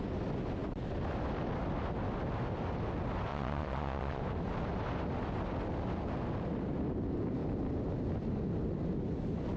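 Strong storm wind buffeting the microphone in a steady, loud rush, with waves breaking and washing over the rocks and stone paving of a sea dike underneath.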